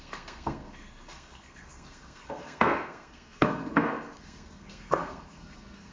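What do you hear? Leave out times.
Terracotta pots and saucers knocking and clinking as they are handled and set down on a wooden table: a string of sharp separate knocks, about nine in all.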